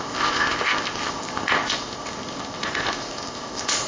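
Crab shell being cracked and snipped open with scissors: several sharp cracks with faint rustling between, the loudest about one and a half seconds in.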